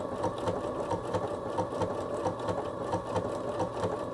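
Singer Confidence computerized sewing machine stitching a seam through fabric, running steadily with a quick, even rhythm of needle strokes. This is its test sewing after repair.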